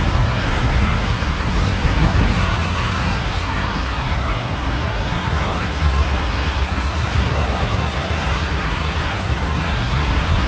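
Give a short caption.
Freeway traffic on rain-soaked lanes: a steady hiss of tyres on wet road.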